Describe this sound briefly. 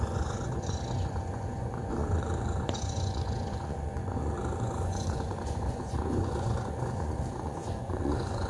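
A tabby house cat purring steadily, a continuous low rumble that goes on while its head is stroked.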